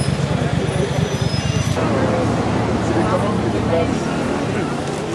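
Steady low rumble of a motor vehicle's engine running close by, with people talking over it.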